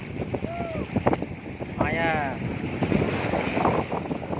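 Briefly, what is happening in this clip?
Wind buffeting the microphone over waves washing against the rocks of a sea breakwater, a steady rushing noise.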